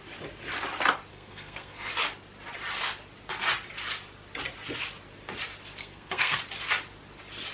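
Hand spreader scraping tile adhesive out of a bucket and spreading it across a wall in a series of short scraping strokes, roughly one a second.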